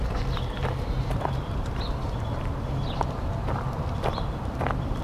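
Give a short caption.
Footsteps crunching on a gravel road in an uneven run of sharp clicks, over a steady low rumble, with small birds chirping now and then.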